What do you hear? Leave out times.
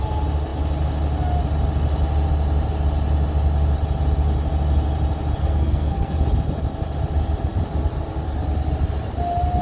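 Cat 318M wheeled excavator running steadily while its hydraulics move the stick and bucket.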